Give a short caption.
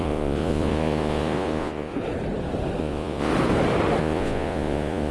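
Surf breaking and washing around the legs of someone standing in the shallows.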